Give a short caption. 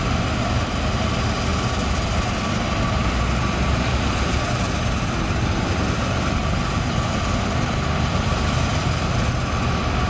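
Diesel engine of a Peterbilt hi-rail spray truck running steadily as the truck rolls along the track.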